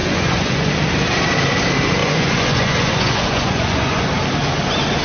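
Steady low rumble of background noise, even throughout, with a faint thin whine briefly in the middle.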